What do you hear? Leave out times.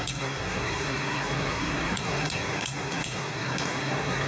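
A hammer driving a tent stake for a guy line into hard ground: four bursts of six or seven quick, sharp, ringing strikes with short pauses between.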